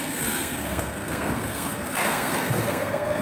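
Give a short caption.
Ice hockey play at rink level: a steady noisy wash of skate blades scraping on ice and arena noise.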